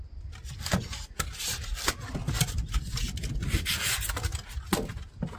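Styrofoam packing blocks being pulled out of a cardboard shipping box: foam rubbing and squeaking against cardboard, with scattered short knocks and scrapes.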